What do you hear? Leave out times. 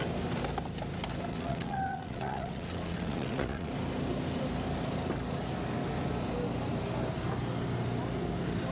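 Eastonmade log splitter's gas engine running steadily.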